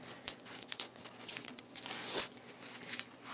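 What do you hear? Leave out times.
Plastic film wrapping on a rolled diamond-painting canvas crinkling and tearing as it is pulled off by hand, in irregular sharp crackles.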